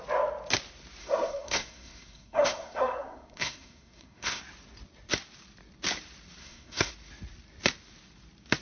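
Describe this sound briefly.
A machete slashing through grass and weeds.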